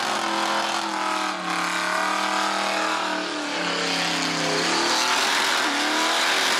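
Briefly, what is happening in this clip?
Ford Falcon BA ute doing a burnout, its engine held at high, steady revs while the rear tyres spin and screech.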